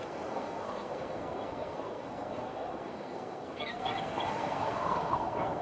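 Water lapping along the shore with scattered seabird calls, including a cluster of short high chirps about two-thirds of the way through.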